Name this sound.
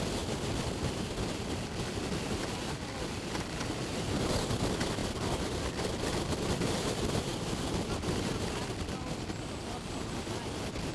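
wind noise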